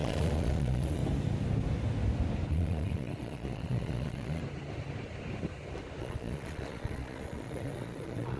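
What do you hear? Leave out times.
EXO commuter train of bilevel coaches passing close by.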